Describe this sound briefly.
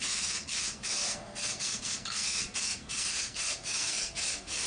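Rust-Oleum Professional aerosol spray paint hissing from the can in repeated passes, broken by many brief pauses as the nozzle is released; this is a light first flash coat.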